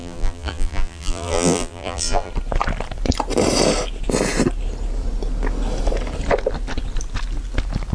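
Noodles in black bean sauce being slurped in noisy pulls, about three times in the first half, with wet chewing and mouth clicks between and after.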